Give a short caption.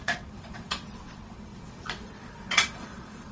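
Green painted metal tubes of a shooting seat's gun rest knocking and clicking as they are handled and fitted together: a handful of short, light knocks at irregular spacing.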